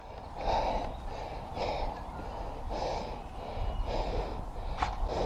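A person breathing hard, about one breath a second, close to the microphone. Two faint sharp clicks come near the end.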